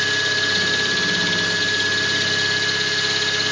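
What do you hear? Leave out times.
Milling machine spindle running with a hand-ground two-flute bullnose endmill cutting a slot in 7075 aluminium: a steady high whine over a continuous cutting hiss. The cutter is cutting cleanly, "very good".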